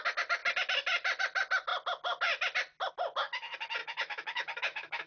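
Laughing kookaburra calling: a fast, loud run of short repeated notes, about eight a second, breaking off briefly about three seconds in and carrying on a little quieter.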